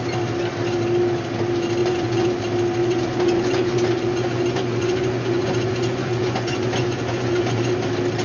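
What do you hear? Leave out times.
Tractor engine running steadily under load while pulling a Kromexim tine stubble cultivator through the soil, with constant clicking and rattling from the cultivator working.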